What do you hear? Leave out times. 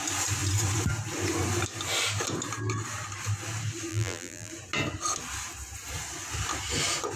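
Metal clinking and scraping of a wrench working the nut of a braided connection hose on a chrome angle valve.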